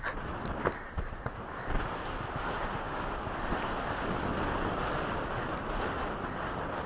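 Wind rushing over a helmet-camera microphone while a horse gallops, with its hoofbeats underneath and a few sharper knocks in the first two seconds.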